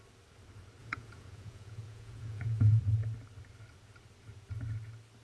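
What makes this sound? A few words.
wind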